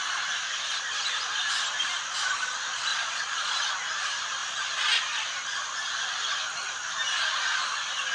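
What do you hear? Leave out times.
A flock of parrots and macaws calling over one another, a dense, unbroken chatter of screeches and squawks, with a thin steady high whine underneath.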